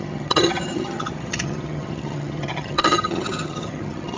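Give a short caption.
Metal spoon and fork clinking against a plate while eating.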